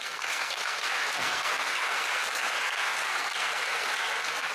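Large audience applauding, the clapping breaking out at once and holding steady.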